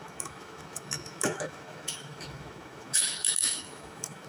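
Light scattered clicks and taps of a screwdriver and wire being worked into the screw terminal of a DIN-rail circuit breaker, with a quick cluster of sharper metallic clicks about three seconds in.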